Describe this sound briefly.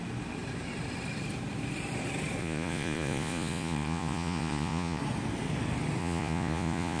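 Steady low outdoor rumble and hiss, growing gradually louder, with no distinct sound events standing out.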